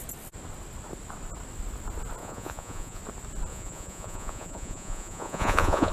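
A steady high-pitched insect drone over low wind rumble on the camera's microphone as it moves along a field edge. There is a louder burst of noise about five seconds in.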